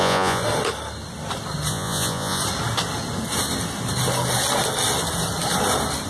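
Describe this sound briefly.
Hands working wire onto boxwood bonsai branches.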